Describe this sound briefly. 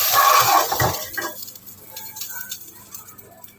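A spatula scraping stir-fried green beans off a non-stick frying pan and onto a plate.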